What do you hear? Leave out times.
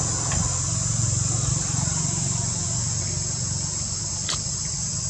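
Outdoor ambience: a steady, high-pitched insect drone over a low rumble.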